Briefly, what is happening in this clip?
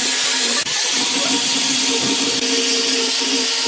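Angle grinder fitted with a cylindrical sanding drum, running steadily as it sands the curved edge of a wooden board: a high motor whine over a sanding hiss.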